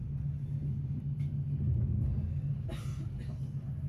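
Steady low rumble of an SBB InterRegio passenger train running, heard from inside the carriage, with one brief clack about three seconds in.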